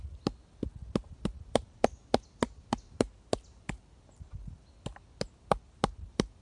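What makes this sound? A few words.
wood chopping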